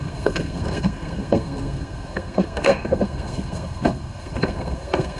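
Plastic tail light housing clicking and knocking as it is fitted and pressed by hand into place on the car body. About seven or eight separate short knocks, the loudest about three seconds in.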